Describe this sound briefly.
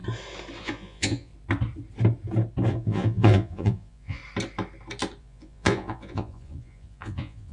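Irregular clicks and knocks of small screws being undone from the steel lid of a passive monitor controller and set down on the bench, with the metal case being handled.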